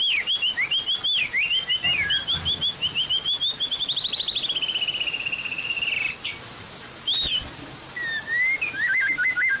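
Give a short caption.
White-rumped shama singing in a cage: a varied run of loud whistled phrases and chirps.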